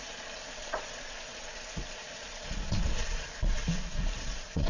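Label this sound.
stir-fry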